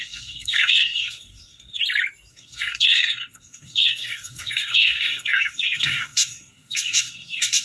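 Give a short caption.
A flock of budgerigars chirping and chattering in quick, irregular bursts with short pauses between.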